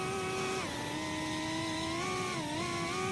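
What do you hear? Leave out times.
FPV quadcopter's brushless motors and propellers whining, recorded by its own onboard camera. The pitch steps up and down with the throttle.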